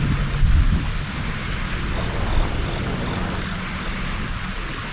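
Steady, high-pitched trilling of insects in the riverside vegetation, one unbroken tone, over a low rumble on the microphone with a single bump about half a second in.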